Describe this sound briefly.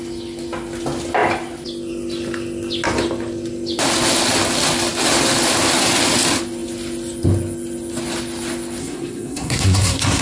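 Scattered knocks and clicks of objects being handled and set down.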